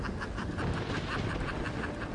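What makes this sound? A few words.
laughter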